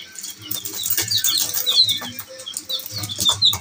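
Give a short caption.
Baby chickens peeping: many short, high chirps, overlapping without pause. A few louder bursts of rustling noise come in.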